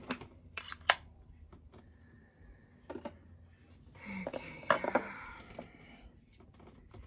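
Handling sounds of small clear plastic spider enclosures and metal tweezers on a tabletop: irregular sharp clicks and taps, the loudest a little under a second in, with a stretch of rustling about halfway through.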